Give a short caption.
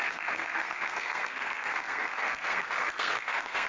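The last grand piano chord dies away.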